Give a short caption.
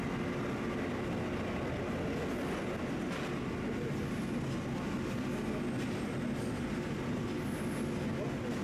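KiHa E130-100 series diesel railcar running at speed, up to about 90 km/h, with its engine output limiter lifted: a steady engine drone over the continuous rumble of wheels on rail, with a few faint high squeaks.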